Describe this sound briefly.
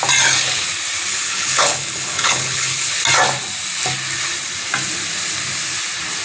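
Shredded cabbage and chicken sizzling in a hot wok while a metal spatula stirs and tosses them, scraping and clicking against the pan at irregular moments.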